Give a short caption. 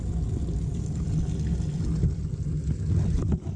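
Steady wind rumbling on the microphone of a body-worn camera, with a low hum under it.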